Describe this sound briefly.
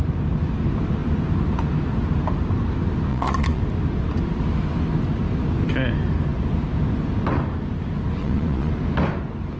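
Metal motor parts and hand tools being handled on a workbench.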